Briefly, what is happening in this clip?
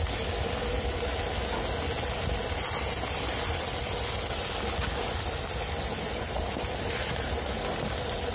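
Ribs sizzling on the grate of a charcoal grill, a steady hiss.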